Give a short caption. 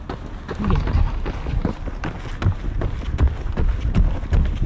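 Running footsteps of two runners on an asphalt path.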